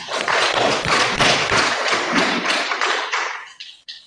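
Paper rustling as sheets are handled and shuffled close to a microphone, with four sharp taps in the first two seconds.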